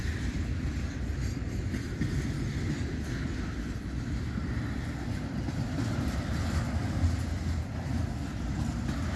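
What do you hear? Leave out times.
Double-stack intermodal freight train rolling past close by: a steady rumble of steel wheels on the rails, with some clickety-clack over the rail joints.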